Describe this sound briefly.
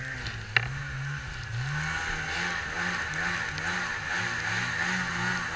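Ski-Doo 800 snowmobile's two-stroke engine running while riding through snow, the revs rising and falling over and over.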